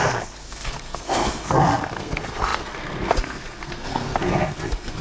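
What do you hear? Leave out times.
Cape buffalo calling.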